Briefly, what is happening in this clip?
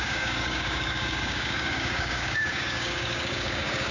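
Hitachi Zaxis hydraulic excavator's diesel engine running steadily under work as the machine digs and swings mud to fill a ditch.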